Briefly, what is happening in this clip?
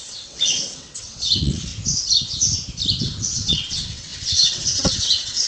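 Small birds chirping busily: many short, high chirps in quick runs, over irregular low thumps and rustling.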